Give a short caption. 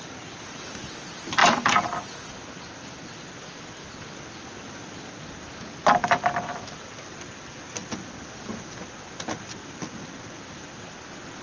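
Hammer striking bamboo.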